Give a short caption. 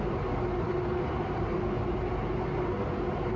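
Alstom Metropolis C830C metro train running at speed through a tunnel, heard from inside the car: a loud, steady rumble of wheels on rail with a constant hum.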